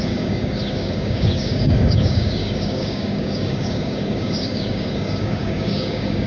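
Sparrows chirping faintly, a quick run of short falling chirps that keeps going, over a low background rumble, with a soft low thump about one and a half seconds in.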